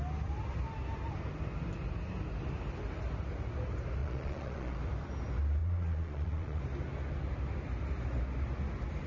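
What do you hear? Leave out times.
Steady road-traffic noise from cars moving slowly along a busy city street, with a heavy low rumble.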